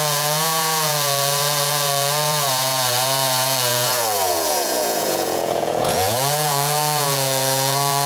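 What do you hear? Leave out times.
Two-stroke chainsaw revving up and dropping back several times.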